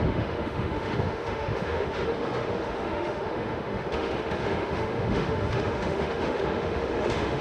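ET2D electric multiple unit approaching: wheels rolling on the rails, with a faint clatter over the rail joints, growing gradually louder as it nears.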